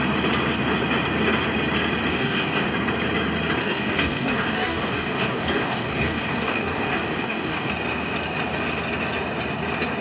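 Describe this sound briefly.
Fendt Favorit 716 Vario tractor running under load as it pulls an Agro-Factory Gromix 7.5 roller over dry, loose soil. The engine and the rolling implement make a steady, dense noise that slowly fades as the rig moves away.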